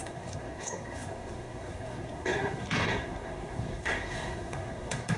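A small screwdriver and fingers working at the screws and plastic of a laptop's screen panel, giving a few light clicks and taps. The sharpest comes about three seconds in.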